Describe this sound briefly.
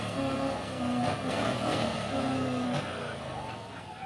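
Rat rod engine revved hard for a flamethrower display, its exhaust rushing noisily as it shoots flames.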